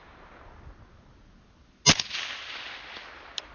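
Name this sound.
rifle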